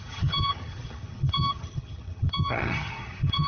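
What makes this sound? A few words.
heart monitor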